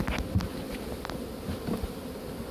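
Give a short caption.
Honeybees buzzing steadily over open, crowded hive boxes.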